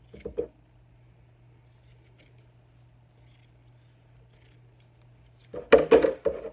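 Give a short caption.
Scissors snipping through layered cotton and muslin to trim a seam allowance: a few soft separate cuts over a faint steady hum.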